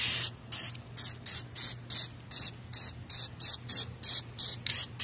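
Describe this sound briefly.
Aerosol can of black spray paint hissing.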